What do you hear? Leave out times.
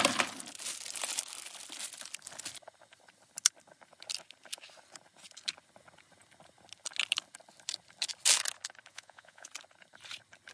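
Plastic food bags crinkling and rustling loudly in two long stretches as they are handled.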